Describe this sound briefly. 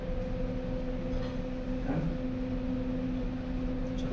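A steady mechanical hum over a low rumble, with two steady tones, a few faint ticks, and no speech.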